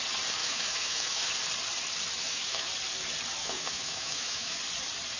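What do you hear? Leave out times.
Shallots, garlic and tomato pieces sizzling in hot oil in a clay pot as a spatula stirs them, with a steady hiss and a few light clicks of the spatula.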